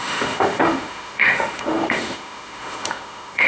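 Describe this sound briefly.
Wooden spoon stirring and scraping boiled chickpeas and yogurt in a karahi: a string of short wet scrapes and squelches.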